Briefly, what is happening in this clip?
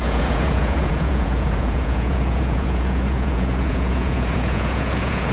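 Large diesel harvesting machinery running steadily under load, a continuous drone with a strong deep hum.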